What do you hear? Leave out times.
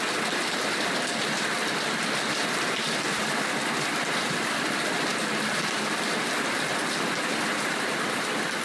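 Steady rain, a faint even hiss with scattered ticks of single drops.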